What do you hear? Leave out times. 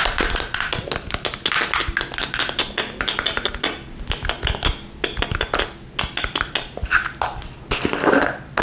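Long acrylic fingernails tapping and scratching on a Nivea cream jar held close to the microphone, in quick irregular runs of sharp clicks.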